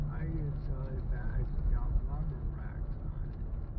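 Steady low rumble and drone of a car in motion, heard from inside the cabin, with a person's voice talking indistinctly over it.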